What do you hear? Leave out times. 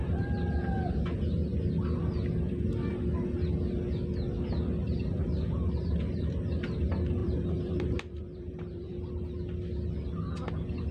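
Chickens clucking, with many small birds chirping, over a steady low rumble.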